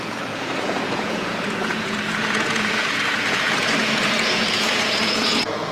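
H0-scale model passenger train running along its track, its rolling and motor noise growing louder over a few seconds as it passes close, then cut off abruptly about five and a half seconds in; a steady hall hum remains after.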